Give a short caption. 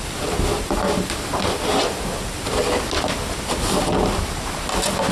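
Small cardboard box scraping, rustling and knocking across a carpet as a young Jack Russell puppy shoves it with its head, mixed with the patter of its paws. There are many short scrapes and clicks.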